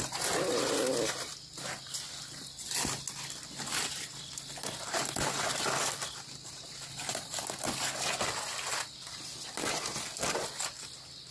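Irregular footsteps and handling noises: rustles and sharp little snaps, as of someone moving about and working by hand among plants, with a couple of louder snaps about two and a half and four and a half seconds in.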